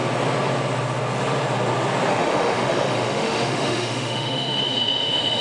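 Container freight train passing close by, its locomotive drone steady and low. About three and a half seconds in, a high wheel squeal comes in and grows stronger as the loaded container wagons roll past.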